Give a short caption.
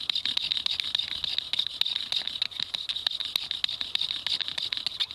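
Bow drill at work: a cypress spindle driven by the bow grinds in a cypress hearth board, making a high steady whine crossed by rapid scratchy strokes.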